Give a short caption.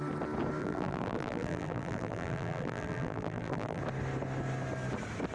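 Inflatable dinghy's outboard motor running steadily at speed across open water, with wind rushing over the microphone.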